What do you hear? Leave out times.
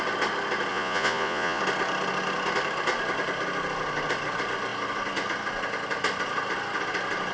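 Freshly rebuilt two-stroke dirt bike engine idling steadily.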